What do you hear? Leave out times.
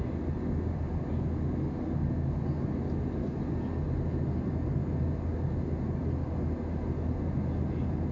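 Steady cabin noise of an Airbus A321 airliner in flight: a constant low drone of engines and airflow with a steady hum, unchanging throughout.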